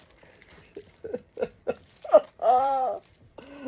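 Light rustling of a plastic-wrapped diamond-painting canvas being unfolded, then short bursts of soft laughter from a woman. A drawn-out voiced sound, rising then falling in pitch, comes about two and a half seconds in.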